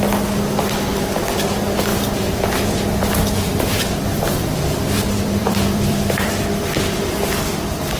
Walking in a museum, concrete floor